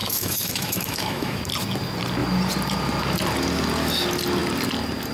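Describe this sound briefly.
Eating by hand: fingers picking apart grilled eel on a leaf plate and chewing, with scattered small clicks and crackles.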